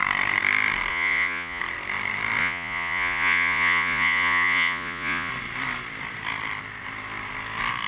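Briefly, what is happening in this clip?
Snow bike (a dirt bike on a ski-and-track snow conversion) running under a helmet camera, its engine pitch rising and falling as it is ridden.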